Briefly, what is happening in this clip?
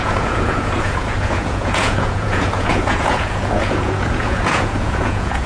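A litter of young puppies eating together from food bowls: scattered soft clicks and clatter of mouths and bowls, with a few brief high squeaks now and then.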